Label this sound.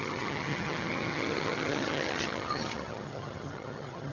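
sea waves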